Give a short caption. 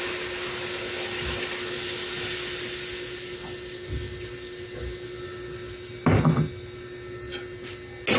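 Metal ladle knocking and scraping against an aluminium wok while chicken and vegetables simmering in added water are stirred.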